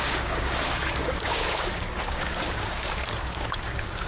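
Outdoor water-edge noise: a steady low wind rumble on the microphone over water lapping at the river's edge, with a few faint clicks near the end.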